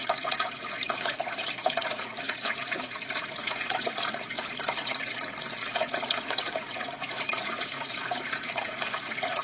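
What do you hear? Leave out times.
Steady aquarium bubbling and splashing: a stream of air bubbles from an air stone rising and breaking at the water surface, a dense run of tiny irregular pops over running water.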